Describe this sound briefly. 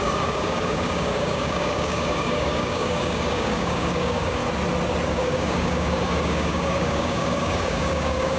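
Several go-karts lapping an indoor track: a loud, steady motor whine of a couple of high tones over running noise, with a few brief high squeals, like tyres, along the way.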